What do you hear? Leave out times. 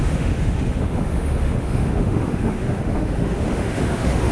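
Steady low road rumble and wind buffeting the microphone from a moving vehicle, with passing city traffic around it.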